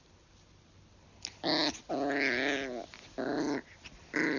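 A small long-haired Chihuahua play-growling over a plush toy: four short, wavering growls in a row, starting about one and a half seconds in.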